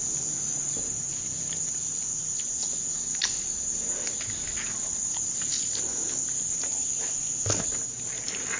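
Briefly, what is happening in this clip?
Steady high-pitched hiss, with a few light clicks and taps as a paper drink cup and straw are handled and sipped from.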